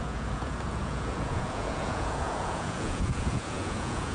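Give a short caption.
Steady wind noise on the microphone, a low rumbling haze.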